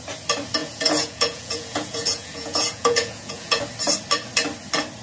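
A ladle stirring and scraping chopped onions frying in hot oil in a pressure cooker, about four quick scrapes a second over a light sizzle.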